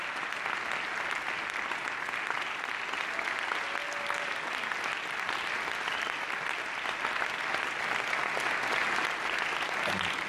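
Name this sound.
audience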